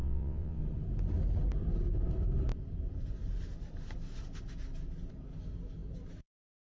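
Low rumble of a car moving through city traffic, heard through the glass from inside the car, with a few clicks. The sound cuts to dead silence about six seconds in.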